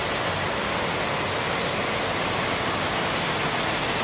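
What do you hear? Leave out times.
Steady, unbroken machinery noise of an embroidery factory in production, an even rush with a faint low hum underneath.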